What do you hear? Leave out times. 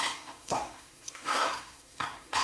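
Kitchen knife cutting through a raw whole chicken on a plastic cutting board.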